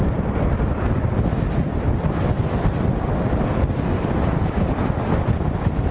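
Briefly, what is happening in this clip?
Steady, loud wind rushing over the microphone of a moving motorcycle, drowning out the engine and road.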